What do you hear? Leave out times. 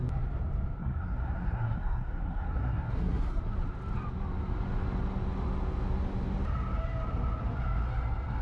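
Hyundai Avante AD Sport's engine heard from inside the cabin.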